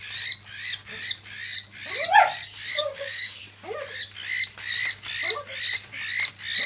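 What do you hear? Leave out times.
A cockatiel's wings flapping and its body thrashing against the newspaper floor of its cage during a seizure-like fit from lead poisoning.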